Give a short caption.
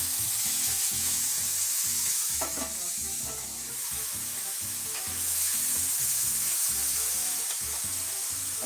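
Chopped bacon frying in a hot, dry stainless steel pan.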